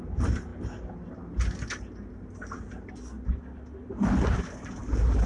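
Hong Kong double-decker tram No. 120, a fifth-generation car with a British mechanical controller, heard from beside the driver's cab while running: a steady low hum broken by several sudden heavy knocks and clatters, the two loudest and longest about four and five seconds in.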